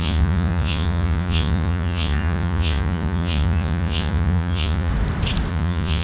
Friedhof Columbiadamm, Berlin - irrigation system
Friedhof Columbiadamm cemetery, irrigation system, distant morming rush hour traffic noise
(SD702, S502 ORTF)
Berlin, Germany